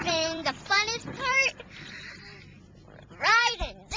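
A child's high-pitched wordless vocal sounds in four short bursts, the pitch sliding up and down, with the faint noise of the moving pickup truck in the gap between them.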